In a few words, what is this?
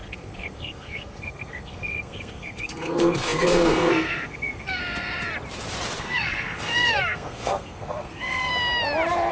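elk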